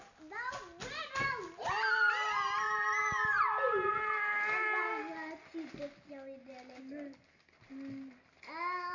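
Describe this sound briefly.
Children yelling and cheering.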